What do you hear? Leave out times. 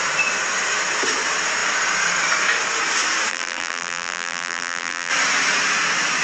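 Steady, loud hiss of noise with no speech.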